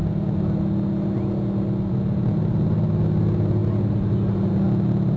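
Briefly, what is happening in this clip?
A distant engine running steadily: a low drone with a few steady pitched tones that shift slightly in pitch now and then.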